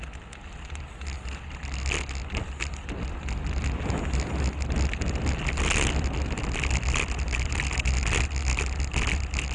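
Wind noise on a bicycle-mounted camera's microphone while riding, with tyre and road noise and many small rattling clicks as the bike rolls over the pavement. It grows louder a little under halfway through.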